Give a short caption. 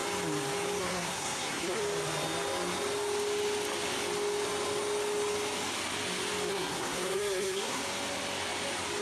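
Riccar bagged upright vacuum cleaner running on carpet: a steady motor whine over a rushing air hiss, with a lower hum that wobbles and dips again and again as it is worked.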